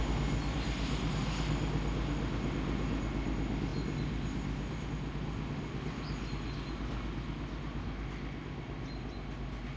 Diesel train 01
A diesel locomotive pulls a short freight train
rail-way, train, railroad, locomotive, rail, rail-road, freight-train